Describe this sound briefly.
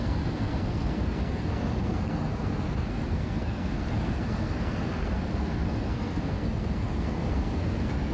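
Steady roar inside the cabin of an Airbus A321 on approach to land: engine and airflow noise heard from a window seat over the wing, even and unbroken.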